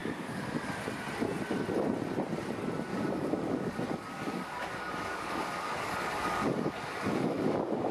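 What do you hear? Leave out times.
A Northern Sprinter-family diesel multiple unit running slowly through a station, its underfloor diesel engine running with a steady high whine that slowly falls in pitch.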